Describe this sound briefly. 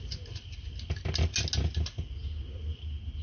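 Hands handling toy-car packaging and a small die-cast car.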